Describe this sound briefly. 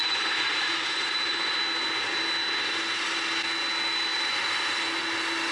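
Boeing 767 twin jet engines running at taxi power: a steady jet whine with a high whistling tone that holds even throughout.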